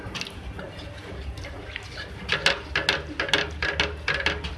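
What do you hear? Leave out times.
Wooden spatula knocking and scraping against a steel pot while stirring a thin semolina halwa mixture.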